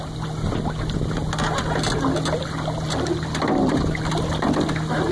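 Wind gusting on the microphone over open lake water, with water lapping and splashing around a small boat, loudest about four seconds in. A faint steady low hum runs underneath.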